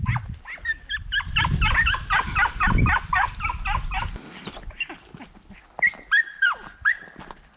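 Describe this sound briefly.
Podenco hunting hounds yelping in short, high-pitched cries.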